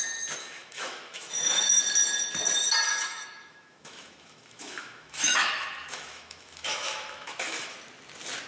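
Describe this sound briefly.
Cut steel strips clanging against metal, about a dozen knocks, each ringing on briefly at a few clear pitches.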